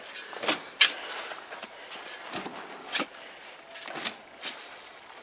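Steel shovel digging into loose soil and tossing it, heard as about half a dozen short, separate scrapes and thuds.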